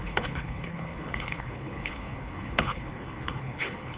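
Metal forks clicking and scraping against a wooden serving board while spaghetti is twirled up, with quiet chewing between; two sharp clicks stand out, one about half a second in and one near three seconds. A low steady hum sits under it.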